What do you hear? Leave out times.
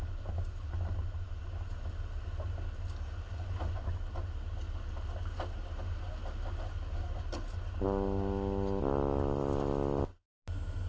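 Heavy diesel truck engine running with a steady low rumble.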